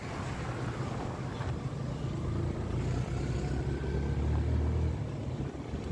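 Motor vehicle engine rumbling, louder from about two seconds in and easing off after about five seconds, with a faint whine above it.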